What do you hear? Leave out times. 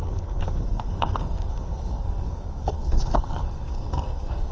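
Scattered plastic clicks and rustling from a cordless hedge trimmer and its battery pack being handled, over a steady low rumble. The trimmer's motor is not running.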